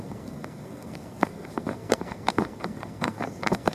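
Handling noise: irregular sharp clicks and taps as something is fumbled against the recording device, sparse at first and coming faster in the second half.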